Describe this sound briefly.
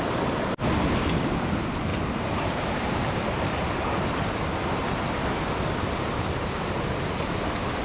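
Large waterfall in heavy flow, swollen after days of rain.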